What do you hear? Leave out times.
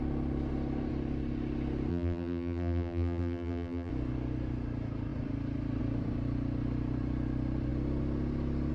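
Quad bike engine running steadily under way.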